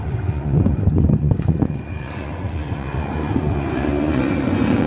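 Airplane flying overhead: a steady low engine rumble that grows louder through the second half.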